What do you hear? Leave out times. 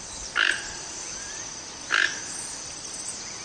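Toco toucan calling.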